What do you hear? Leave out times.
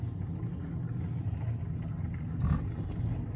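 Car engine idling, heard from inside the cabin as a steady low rumble.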